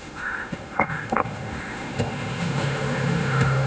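Stone roller knocking twice, sharply, on the flat stone grinding slab about a second in, half a second apart, while the garlic paste is gathered up. Crows caw in the background, and a low steady engine hum sets in about two seconds in.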